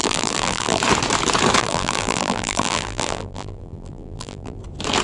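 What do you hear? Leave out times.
Plastic milk powder pouches crinkling as they are handled, in irregular bursts.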